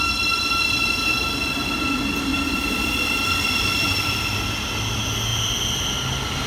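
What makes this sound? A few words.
electric train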